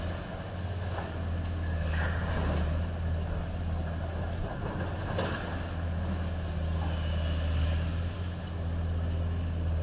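Tracked hydraulic excavator's diesel engine running steadily, with a few short knocks.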